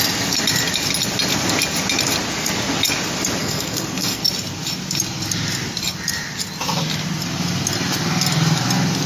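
A steel scissor jack being cranked up by hand under an auto rickshaw: irregular small metallic clicks and ticks from the turning screw and crank handle, over a low steady rumble that grows toward the end.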